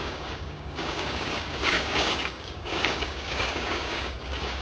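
Clear plastic packaging bag crinkling and rustling in irregular soft bursts as a bagged winter jacket is handled.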